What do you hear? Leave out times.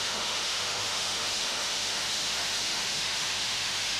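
Electric pet blower dryer running steadily: a loud rush of air with a constant motor hum underneath, as its nozzle is worked over a wet dog's coat.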